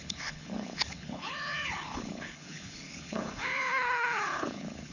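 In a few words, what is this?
cat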